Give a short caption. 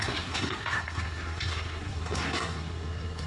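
Takeuchi mini excavator's diesel engine running steadily, with repeated clanks and rattles from the machine as it backfills and rough-grades the ditch.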